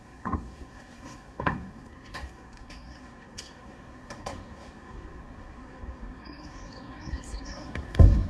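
Sharp knocks on a wooden board from hands-on food prep, about one a second at first and then sparser, with a single heavier, deeper thump near the end.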